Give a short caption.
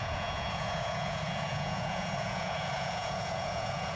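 Twin turbofan engines of a Pilatus PC-24 business jet. They start as a faint whine over a low rumble.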